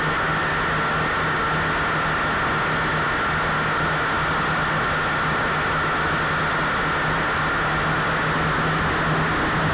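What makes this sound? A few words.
quadcopter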